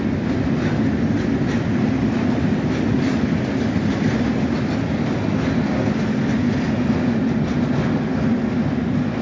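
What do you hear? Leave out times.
A long freight train of Eas open goods wagons rolls steadily past: a continuous rumble of steel wheels on the rails, with a rapid clickety-clack as the wheelsets pass over rail joints.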